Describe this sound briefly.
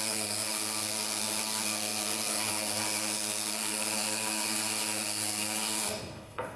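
Pneumatic engraver handpiece driving a graver into a Harley-Davidson engine cover: a steady, pitched machine buzz as the outline is cut.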